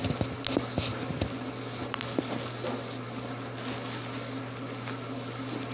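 Close handling noise while a wet cloth is rubbed over skin: a few sharp clicks and taps in the first two and a half seconds over a steady low hum.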